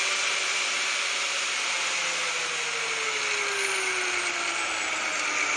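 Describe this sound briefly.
Angle grinder motor running on a homemade speed controller, a steady high whine.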